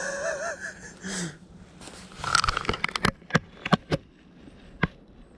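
Dry brush rustling and twigs snapping in a string of sharp, irregular cracks as someone pushes through dry undergrowth, after a brief noisy burst with a groan-like voice sound at the start.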